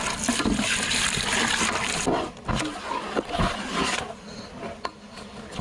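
Water poured from a plastic bowl into a large aluminium cooking pot of fish and spices, splashing steadily for about two and a half seconds and stopping, then a long metal ladle stirring in the pot with a few sharp knocks against it.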